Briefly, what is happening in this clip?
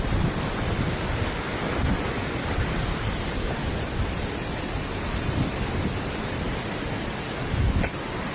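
Steady rushing of a tall waterfall close by.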